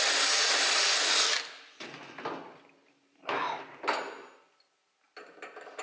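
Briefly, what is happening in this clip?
Electric die grinder running steadily under load with a high whine, grinding metal out of a Lambretta frame's engine-mount bore so an offset mount cone will sit flush.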